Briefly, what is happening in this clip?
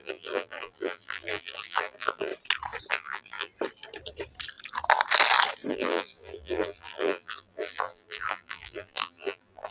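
Close-up eating sounds: crisp dahi golgappa (pani puri) shells crunched in the mouth.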